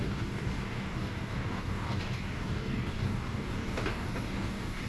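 Steady low rumble of a Boeing 737-800's cabin, with a faint click about four seconds in.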